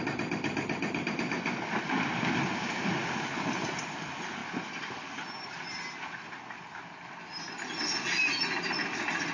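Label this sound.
hydraulic breaker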